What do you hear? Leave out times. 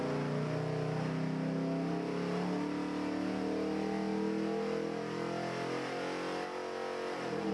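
Chrysler 440 big-block V8 pulling under load on an engine dynamometer, its revs climbing steadily from about 3,000 to about 5,400 rpm.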